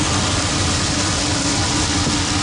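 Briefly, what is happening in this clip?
Steady roadside traffic noise from passing vehicles, mixed with hot oil sizzling and crackling as egg malpura batter fries in a large karahi.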